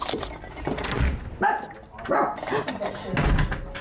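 Small dog barking repeatedly in short, sharp barks, with some higher whining yips among them.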